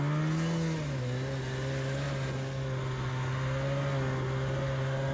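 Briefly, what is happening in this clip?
Yamaha Enticer snowmobile's two-stroke engine held at high, steady revs.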